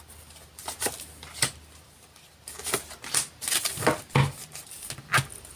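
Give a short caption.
Oracle cards being handled and dealt one by one onto a table: irregular flicks, slaps and taps of the card edges.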